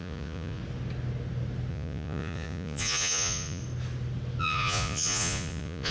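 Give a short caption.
An engine idling steadily.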